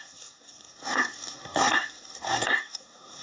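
A knife cutting through beetroot on a wooden cutting board covered with plastic film: four sharp cuts, spaced roughly a second apart.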